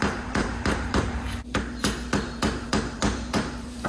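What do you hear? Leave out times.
A wooden-handled mallet tapping a new cam seal into the front of an RB25DET cylinder head.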